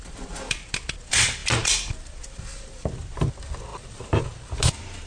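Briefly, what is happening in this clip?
Small clicks and rustles of hands handling electrical cable and plastic wire connectors.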